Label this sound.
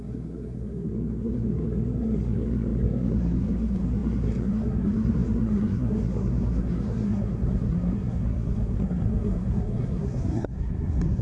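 boat motor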